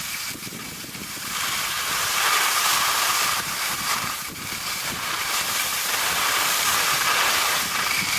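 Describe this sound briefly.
Skis hissing and scraping over packed snow, mixed with wind on the microphone.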